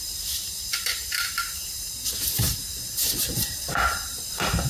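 Small metallic clicks and knocks from chainsaw parts being handled and fitted while the chain brake is put back together. Three light clicks with a short ring come about a second in, then a few duller knocks, with the sharpest click near four seconds in.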